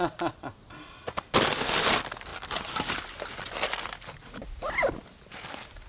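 Cloth bag and backpack being handled, with a loud burst of rustling and crinkling about one and a half seconds in and scattered softer rustles and clicks. A few short pitched squeaks sound around it.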